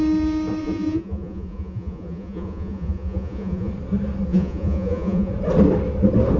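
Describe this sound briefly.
Berlin U-Bahn F-type train with camshaft (Schaltwerk) control running on the U8, heard from the driver's cab: a steady rumble of motors and wheels with scattered clicks from the rails.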